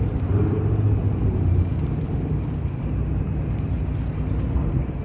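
Low, steady rumble of a large motor yacht's diesel engines as it leaves harbour.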